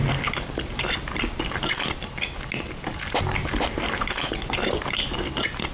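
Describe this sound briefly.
A person chewing a big mouthful up close, ASMR mukbang-style: a dense, irregular run of sharp crunchy clicks and wet mouth noises that starts abruptly.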